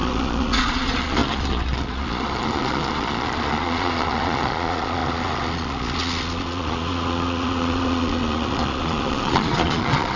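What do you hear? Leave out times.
L&T-Komatsu tracked hydraulic excavator's diesel engine running steadily under load while its bucket spreads crushed stone.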